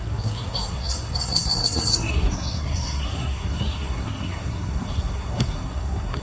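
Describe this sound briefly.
Outdoor ambience: songbirds chirping.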